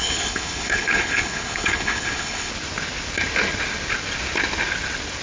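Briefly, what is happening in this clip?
Tennis ball struck back and forth in a rally on an indoor clay court. Faint, sharp hits.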